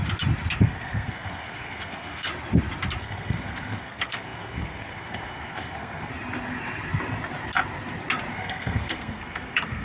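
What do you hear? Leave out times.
Scattered light metallic clicks and taps of hand tools on the injector pipe fittings of a diesel excavator engine, which is not running.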